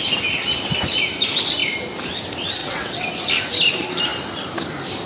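Birds chirping and singing: a dense run of short, high chirps and brief gliding whistles.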